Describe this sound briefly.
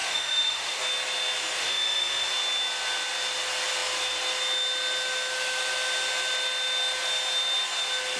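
Revlon One-Step hot-air brush running steadily while drying hair: an even rush of blown air with a steady motor whine.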